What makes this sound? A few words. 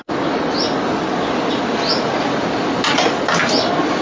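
bird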